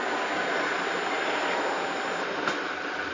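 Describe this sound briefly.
Toyota Hilux 2.8-litre turbo diesel idling steadily with a faint steady whine, while the selector is moved through the gears to bring the automatic transmission fluid up to temperature.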